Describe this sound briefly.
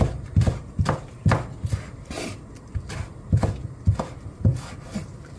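Chef's knife chopping crisp vegetables (green onion, red bell pepper, leaf lettuce) on a wooden cutting board.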